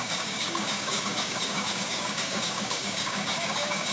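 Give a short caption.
Steam crane working a clamshell bucket: a steady hiss of steam with a faint, fast, even beat from its engine as the bucket bites into the dirt and is hoisted.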